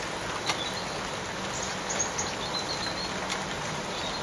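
Steady rain falling on a garden and a wet bird table, with a couple of sharp drip-like taps and a few faint high chirps.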